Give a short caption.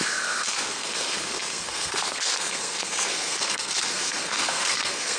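Footsteps crunching along a forest trail of leaf litter.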